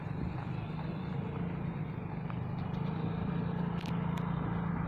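A vehicle engine running with a steady low hum under outdoor background noise, with two sharp clicks about three and a half seconds in.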